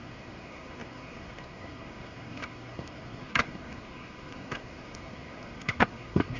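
A handful of light, sharp metallic clicks and taps as a piston and its rings are handled with ring expander pliers, the loudest about three and a half seconds in and a quick cluster of three a little after six seconds. A faint steady hum runs underneath.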